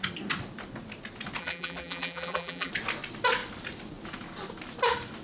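Marker writing on a whiteboard: a run of light taps and scratches, with two short squeaks about three and four and a half seconds in, the second the loudest.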